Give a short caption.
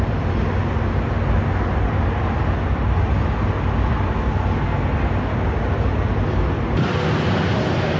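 Wind noise on the microphone across several outdoor clips.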